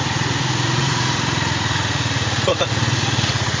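Small motorcycle engine idling close by, with a steady rapid even pulse.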